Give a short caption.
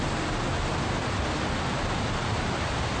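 Steady hiss-like rushing noise.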